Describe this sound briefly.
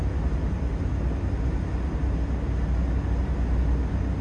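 Class 166 diesel multiple unit heard from inside the passenger saloon while running at speed: a steady low rumble of underfloor diesel engines and wheels on rail, with a steady hum.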